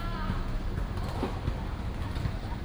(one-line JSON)
{"title": "Sec., Da’an Rd., Da’an Dist., Taipei City - Sitting next to school", "date": "2015-07-17 09:05:00", "description": "Sitting next to school, Basketball court, Traffic Sound", "latitude": "25.03", "longitude": "121.55", "altitude": "20", "timezone": "Asia/Taipei"}